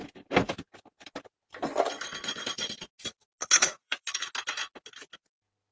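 Steel parts handled on a steel workbench: a run of clinks and knocks with a scrape about two seconds in, loudest a little under four seconds in, as a wrench, a square steel tube and a threaded rod are picked up, slid and set down.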